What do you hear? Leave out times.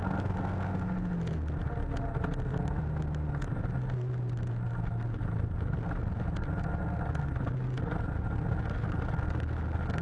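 ATV (quad) engine running under way on a snowy trail, heard from the machine carrying the camera.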